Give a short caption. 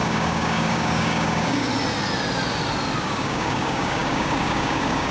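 American LaFrance tiller fire truck's diesel engine running steadily at idle.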